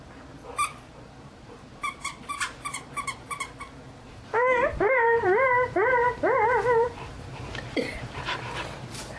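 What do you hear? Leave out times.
A dog whining: first a few short, high yips.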